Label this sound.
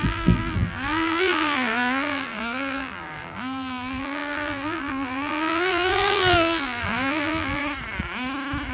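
RC car engine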